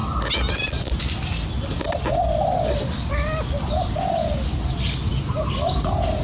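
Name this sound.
cat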